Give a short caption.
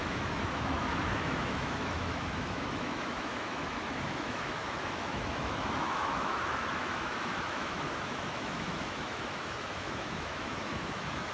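Steady rush of a rain-swollen, muddy river, with the noise of passing road traffic swelling and fading over it.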